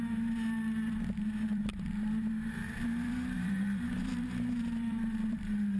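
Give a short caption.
1988 Suzuki GSX-R750J's oil-cooled inline-four engine running hard on an uphill climb.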